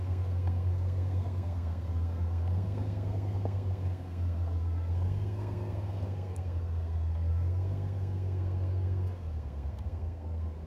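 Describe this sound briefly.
ATV engine running while riding, a low drone that swells and eases with the throttle.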